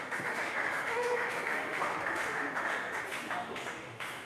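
Spectators applauding after a point, a dense clapping that fades over about four seconds, with a couple of sharp table-tennis ball strikes near the end as play resumes.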